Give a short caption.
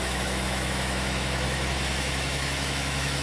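Hanta Iron Works band sawmill running steadily, its blade cutting through a trembesi log on the carriage.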